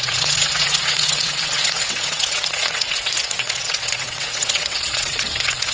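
Hot melted butter sizzling and crackling in a pot around freshly drained wet spaghetti, a steady fine crackle over a low hum, with one short knock near the end.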